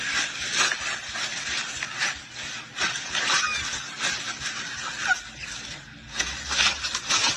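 Irregular crinkling and scraping of a cardboard food box and its paper lining as a baby rummages through the food inside.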